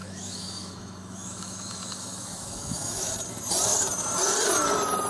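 The Lehner LMT 3080/6 brushless electric motor of a 1/5-scale Losi 5IVE-T RC truck whining as the car speeds past. It is loudest from about three and a half seconds in, for nearly two seconds, with its pitch rising and falling.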